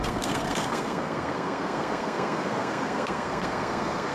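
Steady rush of a shallow river running over cobbles. A few short sharp clicks in the first second and one more a little after three seconds.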